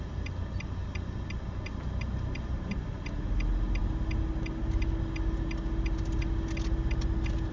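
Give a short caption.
Car cabin sound of a car rolling in neutral.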